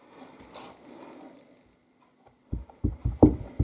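Clear acrylic stamp block being tapped repeatedly onto an ink pad to ink the stamp: a quick run of soft, low taps in the last second or so, after a faint brief rustle about a second in.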